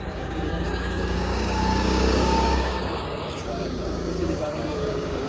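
Go-kart engines running on the track, growing louder to a peak about halfway through as karts come past, then fading, with people talking underneath.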